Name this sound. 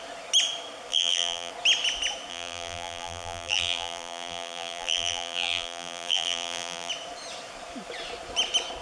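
bird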